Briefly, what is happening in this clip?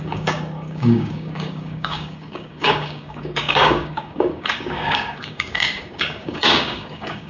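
Close-miked eating of gado-gado, raw chilies and krupuk crackers by hand: irregular chewing, biting and lip smacks.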